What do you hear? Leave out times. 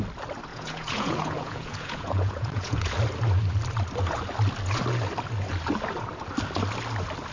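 Kayak paddle strokes dipping and pulling through the water, with water rushing past the hull while the kayak is paddled hard against a strong river current.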